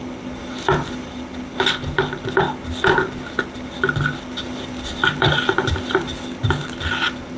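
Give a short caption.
Metal spatula spreading and smoothing cream cheese frosting on a cake on a metal turntable: soft scrapes of the blade through the cream and light clicks of metal against metal, in scattered strokes.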